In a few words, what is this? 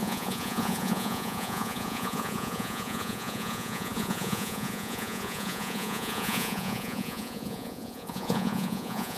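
water jet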